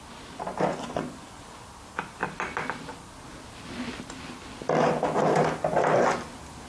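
Handling sounds from tying a tree into a small glazed ceramic bonsai pot with metal pliers: a few light clicks of the pliers on the tie wire, then a louder stretch of knocking and scraping about four and a half seconds in.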